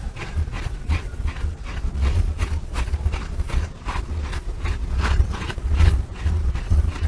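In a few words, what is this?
clay pottery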